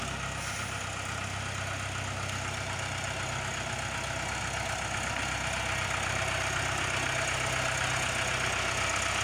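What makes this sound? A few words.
wheel loader engine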